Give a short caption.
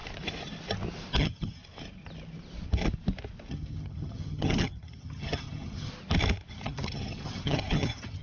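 Shovel blade heard up close, driven repeatedly into lawn soil and roots.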